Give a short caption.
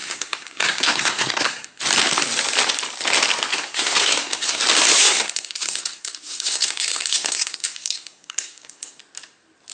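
Plastic and paper bags crinkling and rustling as they are handled and opened to unpack bakery goods, in several bouts with short pauses.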